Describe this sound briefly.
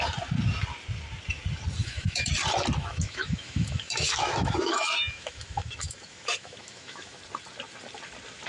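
A spatula scraping and clinking against a cooking pan as chicken and fried potatoes are stirred together. The strokes come in irregular bouts.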